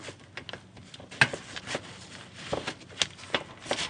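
Scattered small clicks and knocks of a plastic wiring plug being handled and pushed onto a speedometer sending unit on the transmission, with gloved hands rubbing on it.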